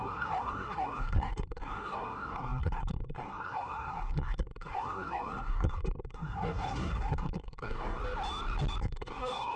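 An ambulance-style siren wailing up and down in quick sweeps over a low thumping beat, cut off briefly about every second and a half. A steady high tone joins near the end.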